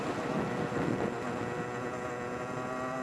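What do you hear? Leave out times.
Onboard sound of a DMAX racing kart's engine at speed.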